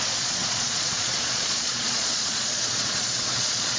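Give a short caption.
Steam locomotive hauling a passenger train.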